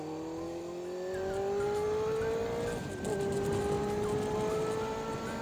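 Honda CBR250RR (MC22) inline-four engine pulling hard, its pitch climbing steadily for about three and a half seconds, then dropping suddenly at an upshift and climbing slowly again in the next gear.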